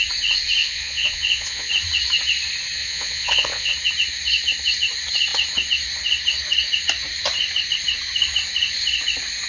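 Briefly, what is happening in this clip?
Crickets chirping: short trains of high chirps repeating steadily, over a constant high insect whine and a low hum.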